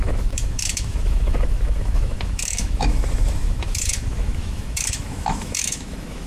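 Hand ratchet driving a cap-type oil filter wrench, clicking in about eight short, irregular rasps as the oil filter is turned loose.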